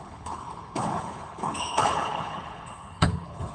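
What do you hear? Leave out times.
Racquetball rally: the hollow rubber ball struck by racquets and smacking off the court walls, a series of sharp, echoing pops.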